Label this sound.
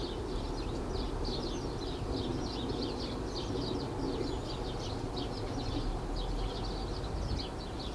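birds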